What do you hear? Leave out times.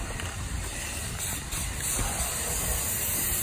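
Aerosol spray-paint can hissing as paint is sprayed in steady passes.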